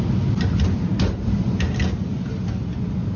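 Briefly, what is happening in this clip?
Noodles and vegetables stir-fried in an iron wok over a high gas flame.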